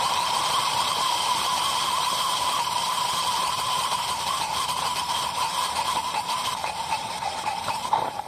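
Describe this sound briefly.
A fruit snack burning violently in molten sodium chlorate in a glass test tube, the screaming gummy bear reaction.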